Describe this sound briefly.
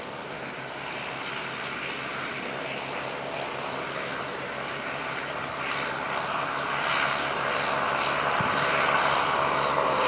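Maize-harvest machinery running.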